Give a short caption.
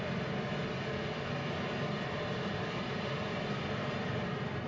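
Layered drone of sustained steady tones from an experimental film soundtrack. It starts thin and gong-like.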